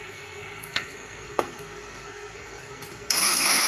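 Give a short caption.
Two light clicks as the steel jar and lid of an electric mixer grinder are fitted and pressed down.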